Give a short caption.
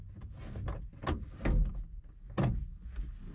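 Hands working on the inside of a 1973 GMC truck's driver door: a screwdriver turning out the door-panel screws, with many irregular knocks, clicks and scrapes of tool, trim and door fittings.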